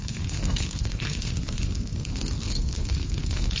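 Burning brush pile of dry branches crackling and popping irregularly over a steady low rumble.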